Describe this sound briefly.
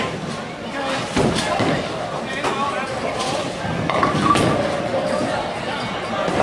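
Bowling alley: a bowling ball thuds onto the lane and rolls away.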